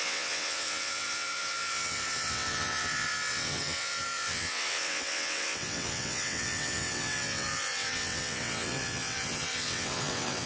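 Angle grinder with a cut-off disc cutting through a sheet-steel computer drive bay cage: a steady grinding hiss over a motor whine that wavers a little in pitch as the disc bites.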